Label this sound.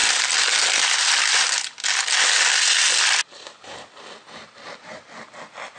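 plastic wrapper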